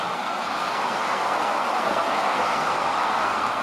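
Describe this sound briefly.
City bus engine heard from inside the bus.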